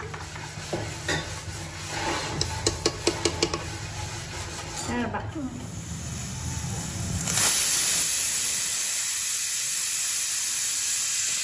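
Metal clinks of an aluminium pressure cooker being handled over a low hum. From about seven and a half seconds in, a loud, steady, high hiss of the pressure cooker venting steam through its whistle, which signals that the cooker is up to pressure.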